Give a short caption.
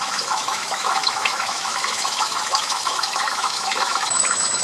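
Steady rush of running water, like a stream or weir.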